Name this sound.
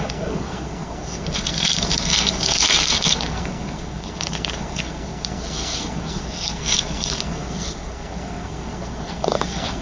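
eating snack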